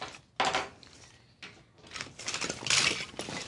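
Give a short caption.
Hands rummaging through a pile of toy cars: small hard toys clinking and clattering against each other.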